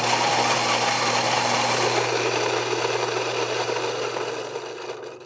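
Fellow Ode Gen 2 flat-burr coffee grinder's motor running with a steady hum and whir, then winding down near the end as it stops on its own. It seems quieter than the original Ode's running, which is put down to its tighter tolerances.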